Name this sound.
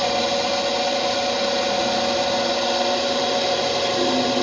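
bandsaw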